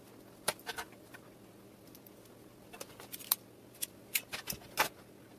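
Small metal parts of a REAN 5-pin mini XLR connector clicking and tapping as the soldered insert is worked back into its shell by hand. The clicks come singly about half a second in, then more closely together from about two and a half seconds in, the loudest near the end.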